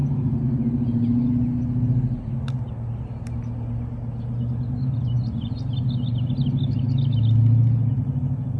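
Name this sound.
outdoor ambience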